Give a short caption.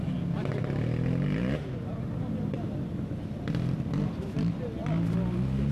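Trial motorcycle engines running, revved in short rising blips several times.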